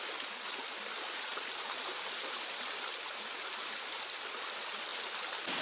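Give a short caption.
Shallow, fast river water rushing over rocks close by, a loud steady wash.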